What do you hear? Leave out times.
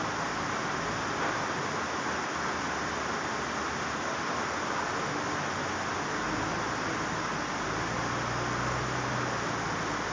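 Heavy rain pouring steadily, drumming on a sheet-metal shed roof.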